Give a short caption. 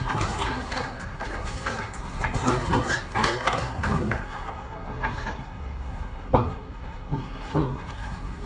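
Irregular knocks, bangs and scraping of a metal propane water heater being manhandled and loaded, over the steady low rumble of a running vehicle engine.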